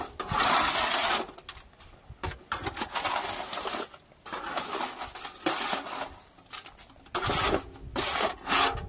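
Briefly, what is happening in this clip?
A steel hand trowel scraping plaster, rasping against the roof surface and in a metal basin in a series of separate strokes with short pauses between them.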